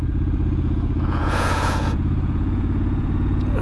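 Triumph Scrambler 1200 XE's parallel-twin engine running steadily at low revs as the bike rolls slowly, with a brief hiss about a second in.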